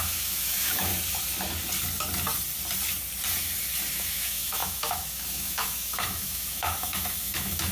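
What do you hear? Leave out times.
Chopped pork and sausage sizzling in hot olive oil in an aluminium pot, stirred with a wooden spoon.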